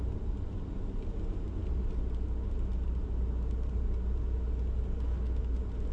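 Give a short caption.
A van driving on a wet road, heard from inside the cab: a steady low rumble of engine and tyres.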